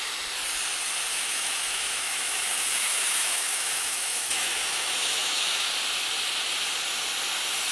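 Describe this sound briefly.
Plasma cutter with an IPT-60 torch cutting through metal plate: a loud, steady hiss of the plasma arc and its compressed-air jet, starting abruptly as the arc strikes.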